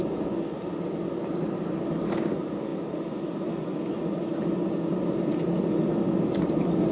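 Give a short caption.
Jet airliner cabin noise while taxiing.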